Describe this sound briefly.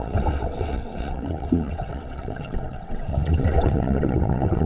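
Scuba regulator breathing heard underwater.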